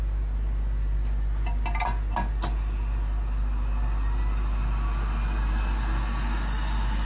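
A steady low hum, with a few light clicks and clinks about one and a half to two and a half seconds in, from a hot-air rework handle and tweezers being handled on a repair bench.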